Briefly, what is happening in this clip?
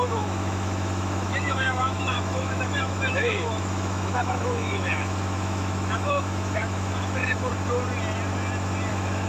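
A fishing boat's inboard engine running steadily underway, a constant low drone, with water rushing along the hull.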